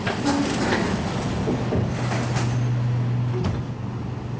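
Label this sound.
train doors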